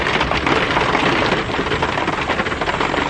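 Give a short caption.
Rain falling on a pickup truck's roof and glass sunroof, heard from inside the cab.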